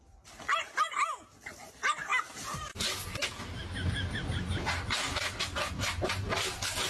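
A puppy yipping and whimpering in short, high, arching cries for about two seconds. After that comes a run of irregular scratchy rustles from a cat digging in pellet cat litter.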